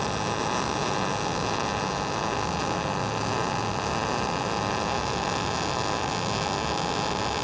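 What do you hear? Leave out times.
MIG welding arc burning steadily with a continuous sizzling hiss as the wire feeds into the seam.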